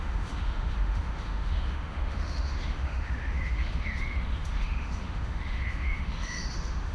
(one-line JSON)
{"title": "Alt-Treptow, Berlin, Germany - under tree crown", "date": "2013-05-26 15:13:00", "description": "under tree crown ambiance with rain drops, leaves, birds, traffic ...", "latitude": "52.49", "longitude": "13.46", "altitude": "34", "timezone": "Europe/Berlin"}